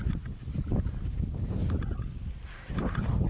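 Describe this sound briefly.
Wind buffeting a body-worn action camera's microphone as a low, uneven rumble, with handling knocks and footsteps on artificial turf.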